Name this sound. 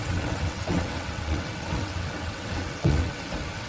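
deep frying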